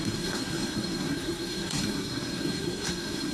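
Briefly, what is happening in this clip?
A metal ladle clinking against a metal pot as soup is stirred: a few light clicks.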